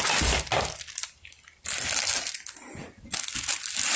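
Clear plastic bag and paper wrapping crinkling as they are pulled from a small cardboard box and handled, in three bouts with short pauses between, and a soft thump about half a second in.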